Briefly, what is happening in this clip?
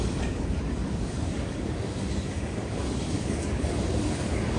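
Freight train cars rolling past close by: steel wheels rumbling and clattering over the rail joints in a clickety-clack.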